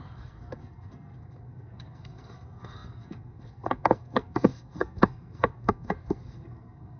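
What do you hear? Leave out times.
Motor oil glugging out of a plastic quart jug into an engine's oil filler neck.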